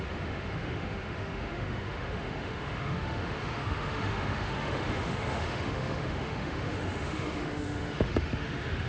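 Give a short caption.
Cabin noise inside a 2006 New Flyer city bus standing at a stop: a steady low rumble with faint steady tones, and passing cars outside.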